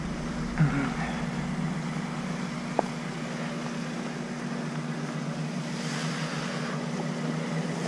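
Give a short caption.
Off-road vehicle engine idling steadily, with a few faint knocks as someone walks through mud.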